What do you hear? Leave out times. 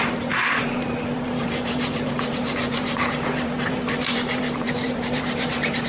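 Kitchen knife cutting and scraping the skin off a prickly pear pad on a plastic cutting board: scattered short scrapes and clicks.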